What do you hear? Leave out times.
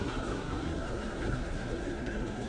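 Steady hiss of bicycle tyres on wet pavement and wind rushing past the moving bike.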